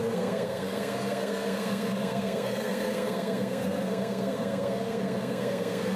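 Recording of Futurist intonarumori noise machines droning steadily: a low mechanical hum with a slightly wavering higher tone over a rough, grinding noise.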